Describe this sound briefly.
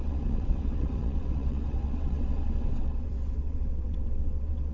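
Car in city traffic: a steady low engine and road rumble.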